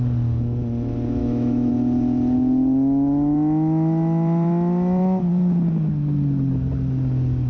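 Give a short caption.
Triumph Speed Triple RS three-cylinder engine heard from the bike's own tail while lapping a track: the engine note climbs under acceleration, drops sharply at gear changes several times, and falls away while the bike slows for corners, over steady rushing noise.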